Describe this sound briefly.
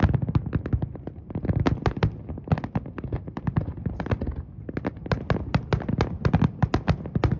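Aerial fireworks display.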